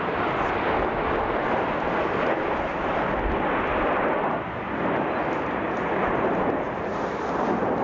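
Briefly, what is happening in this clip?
Nine BAE Hawk T1 jets flying in close formation make a loud, steady jet roar.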